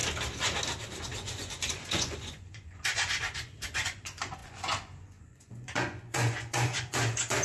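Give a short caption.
Irregular clicks, taps and knocks of hand tools, wires and plastic parts being handled while wiring an electrical distribution panel.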